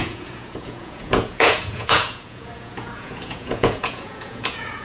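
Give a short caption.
Irregular sharp clicks with faint scraping between them: a small hand tool's metal tip picking and slipping at a broken screw stuck in a circuit breaker's terminal hole.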